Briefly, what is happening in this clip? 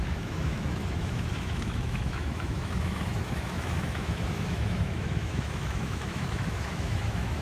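Steady rain and wind noise on a phone microphone, with a low rumble, as vehicles drive past on a wet road.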